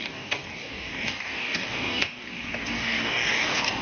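Meat cleaver chopping roast suckling pig on a thick round wooden chopping block: about six sharp chops, unevenly spaced, roughly two a second.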